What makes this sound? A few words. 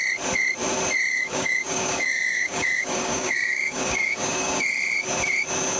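lathe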